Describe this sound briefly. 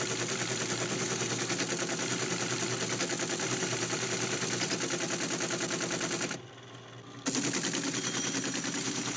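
Typewriter typing rapidly.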